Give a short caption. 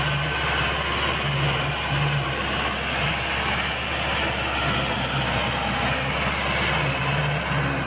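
Massey Ferguson 385 tractor's four-cylinder diesel engine running steadily under load as it tows a heavily loaded trolley.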